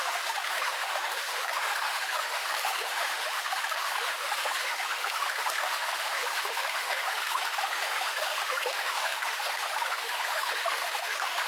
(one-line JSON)
{"title": "Derrysallagh, Geevagh, Co. Sligo, Ireland - Babbling Stream", "date": "2019-06-19 12:00:00", "description": "Recorded in the middle of a calm sunny day. Zoom H1 positioned as close to the surface of the stream as possible.", "latitude": "54.09", "longitude": "-8.22", "altitude": "85", "timezone": "Europe/Dublin"}